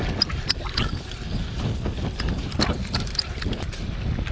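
Mountain bike ridden fast over a dirt forest trail: wind buffeting the camera microphone over the sound of the tyres on the dirt, with many sharp rattles and clicks from the bike over bumps.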